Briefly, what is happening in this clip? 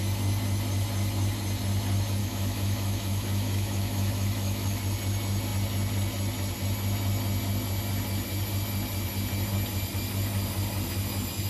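Bosch WFCX 2460 front-loading washing machine spinning, a loud steady low hum.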